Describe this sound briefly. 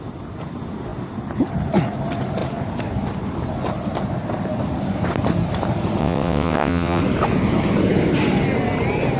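Wind rumbling on a phone microphone, with a steady hiss of road noise from wet streets. It grows louder.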